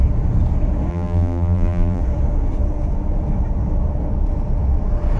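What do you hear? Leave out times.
Steady low road rumble and engine hum of a vehicle driving along a two-lane road, with several short whooshes as oncoming vehicles pass.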